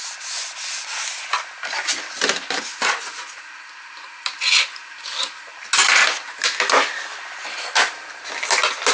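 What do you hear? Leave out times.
Sheets of cardstock being handled and slid over a paper album: soft rubbing and rustling of paper on paper, with a run of sharp taps and crinkles as the panels are set down and pressed in place.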